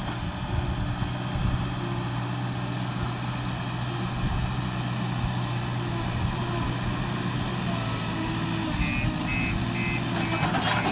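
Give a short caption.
JCB 3DX backhoe loader's diesel engine running steadily under load while it levels soil.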